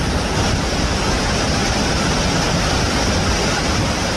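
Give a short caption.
Steady rushing noise that stays even throughout, spread from deep rumble up to a high hiss.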